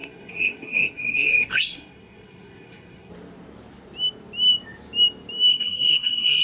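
Golden whistler (bimoli) singing two phrases of clear whistled notes. Each phrase builds in loudness and ends in a sharp, fast-rising whip note, the first about one and a half seconds in and the second near the end.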